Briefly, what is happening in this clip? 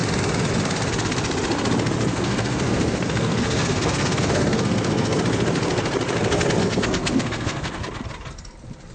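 Motorised snow tow's engine running steadily as it pulls a sled along a snowy road, with the rumble of the ride over the snow.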